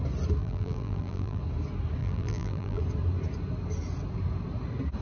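Thick dhokla batter being poured from a bowl into a steel tin and scraped out with a wire whisk, giving faint scrapes and light taps of metal on metal. Under it runs a steady low rumble.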